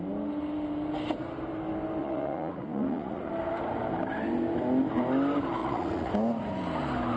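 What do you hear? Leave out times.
Car engine revving up and falling back over and over as a car drifts, its tyres skidding and squealing on the asphalt.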